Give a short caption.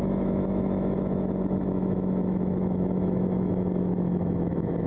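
Kawasaki Ninja 300's parallel-twin engine running at steady cruising revs on the move.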